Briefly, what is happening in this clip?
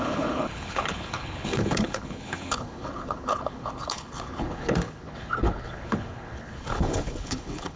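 Clicks, knocks and key jangling from handling a fuel pump nozzle at a car's filler and from unlocking and opening a car door.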